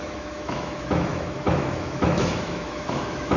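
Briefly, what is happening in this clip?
Roll-forming line for metal ceiling carriers running, a steady motor hum under repeated metallic clanks and knocks from the hydraulic cutting head and the steel channels coming off the line.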